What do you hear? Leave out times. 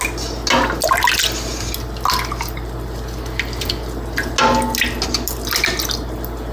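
Lukewarm boiled milk being scooped with a metal measuring cup from a steel pot and poured into a plastic yogurt tub: irregular splashes and drips, scoop after scoop.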